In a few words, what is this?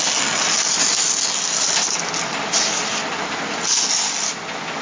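paper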